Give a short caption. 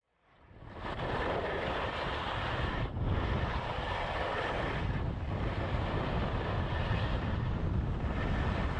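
Wind rushing over the microphone and skis sliding on snow during a ski run.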